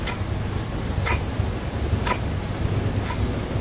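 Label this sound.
clock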